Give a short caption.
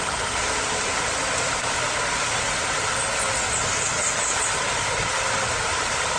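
Small waterfall pouring and splashing over rocks, a steady rush of water.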